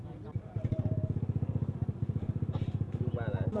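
Motorcycle engine running close by with a fast, even putter, starting abruptly under a second in. Voices come in near the end.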